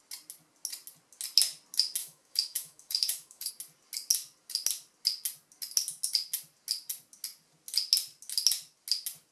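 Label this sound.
camera mount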